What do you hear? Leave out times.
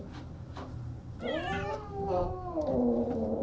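Young cat meowing while being bathed.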